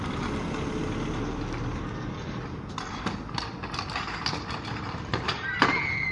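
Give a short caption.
A car driving past on the street.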